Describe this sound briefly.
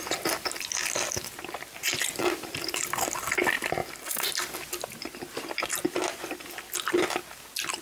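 Close-miked eating of sauced chicken wings: wet chewing, lip smacks and crunchy bites, with sticky sounds as the meat is pulled from the bone. The sounds come irregularly, with a few louder crunches.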